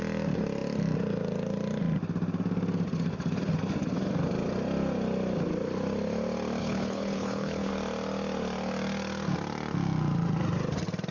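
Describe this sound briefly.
Modified riding lawn mower's engine running loud and continuous as it drives through mud, its note wavering up and down with the load.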